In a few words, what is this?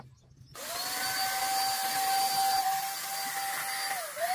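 paint sprayer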